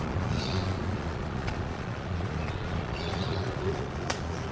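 Street-side background ambience: a steady low hum, a few faint high chirps, and one sharp click about four seconds in.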